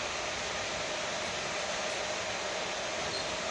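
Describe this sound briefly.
Electric commuter train (elektrichka) running at speed, heard from inside the carriage: a steady rush and rumble of wheels on rail.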